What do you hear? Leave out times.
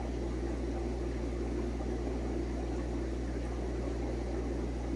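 Steady, unchanging electrical hum with a low drone and an even rushing layer above it, typical of running aquarium equipment such as a filter or air pump.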